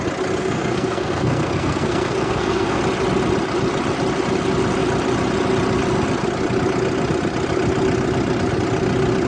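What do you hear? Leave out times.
Farm tractor's diesel engine running steadily while the tractor drives along, heard from the driver's seat.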